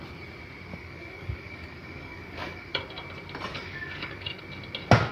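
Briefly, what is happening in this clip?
Light metallic clinks and ticks of nuts and studs being handled at a bandsaw mill's belt pulley hub.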